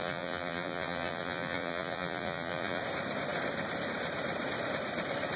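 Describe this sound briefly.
Lycoming R-680 nine-cylinder air-cooled radial aircraft engine running steadily with its propeller turning, holding an even speed.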